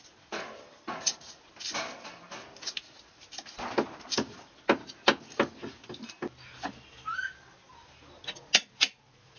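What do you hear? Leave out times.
Metal cleaver chopping ginger on a wooden chopping block.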